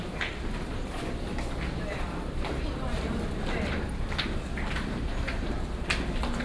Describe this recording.
From the station platform, Through the flyover, To the station exit, Use vending machines in the lobby